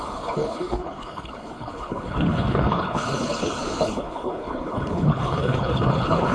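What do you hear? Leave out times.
Scuba regulator breathing underwater.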